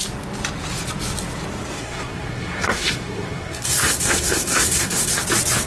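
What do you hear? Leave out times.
Rubber ink brayer rolled back and forth over an inked plywood woodcut block, a rubbing sound in repeated passes, with a few sharp clicks along the way.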